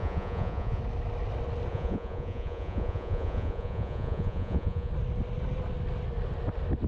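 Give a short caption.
Wind buffeting the microphone during a ride on a Onewheel electric board.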